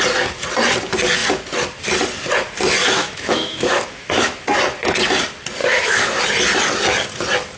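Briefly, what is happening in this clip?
Wooden spatula stirring melting jaggery syrup in a non-stick kadai, with irregular scraping strokes against the pan. The syrup is being cooked down toward the ball stage for sesame laddus.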